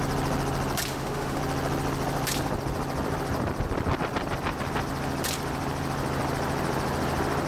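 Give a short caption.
Helicopter in flight: a steady drone of engine and rotor.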